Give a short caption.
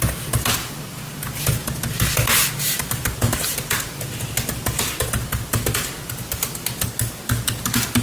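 Typing on a laptop keyboard.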